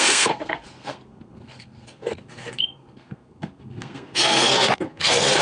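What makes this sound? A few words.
power tool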